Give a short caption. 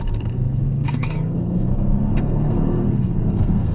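Kia Stinger GT1's 3.3-litre twin-turbo V6 under hard acceleration in sport mode, heard from inside the cabin, after a few clicks of the drive-mode dial.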